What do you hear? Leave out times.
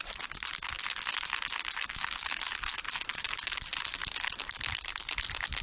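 Aerosol spray-paint can hissing with a rapid crackle as paint goes onto a concrete wall.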